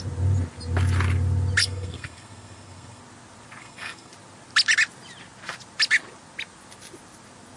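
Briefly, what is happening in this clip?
Sparrows giving short, sharp chip calls scattered throughout.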